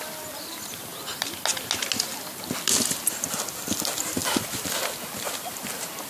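Hoofbeats of a horse cantering on an arena's sand surface, heard as irregular sharp thuds that are loudest in the first half.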